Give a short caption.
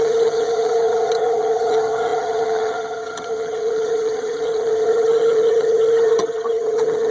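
Outdoor tornado warning siren sounding a steady wail.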